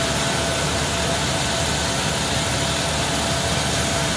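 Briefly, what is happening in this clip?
ISEKI HJ6135 six-row rice combine harvester running steadily while it cuts and threshes standing rice: a continuous engine and machinery drone.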